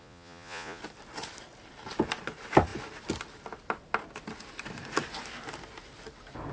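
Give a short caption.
Dry grass stalks and thin binding strips rustling, crackling and scraping as they are pulled through and wrapped around the rim of a woven ajiro winnowing basket, in irregular bursts with scattered clicks.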